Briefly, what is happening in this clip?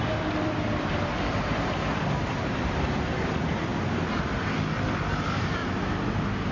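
Steady road traffic noise from a busy street.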